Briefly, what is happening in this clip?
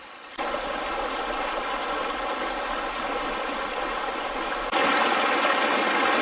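A shallow mountain stream running over rocks.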